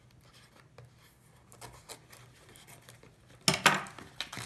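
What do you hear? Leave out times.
Unboxing sounds: plastic packaging crinkling and tearing and a cardboard retail box being opened by hand, with scattered rustles and several loud sharp knocks.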